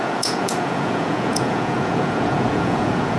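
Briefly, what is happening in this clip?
Nail nippers snipping through the thick, curled edge of an ingrown toenail.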